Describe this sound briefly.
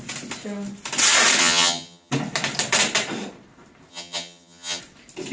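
Packing tape pulled off the roll in about four long, rasping rips as a plastic bag of Lego is wrapped, with the bag's plastic crinkling. Voices and laughter come between the rips.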